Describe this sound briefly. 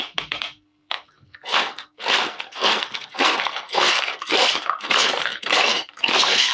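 Small plastic toy kitchen pieces (pots, cups, teapot, toy stove) clattering and rattling against each other and a plastic basket as they are handled and tipped out. The clatter comes in dense runs of clicks with short pauses between.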